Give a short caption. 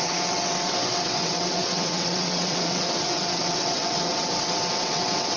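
Steady drone of an 8-ton fully hydraulic forging hammer and its hydraulic system idling, with a few held tones and a hiss.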